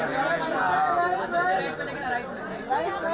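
Several people's voices talking and calling out over one another: crowd chatter.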